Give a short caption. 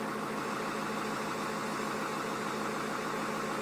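LBZ Duramax 6.6-litre V8 turbo-diesel in a 2007 2500HD pickup being cold-started at −4 °F.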